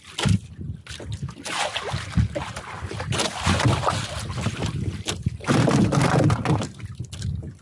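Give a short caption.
Sea water sloshing and lapping against a small wooden outrigger boat's hull, coming and going in uneven surges.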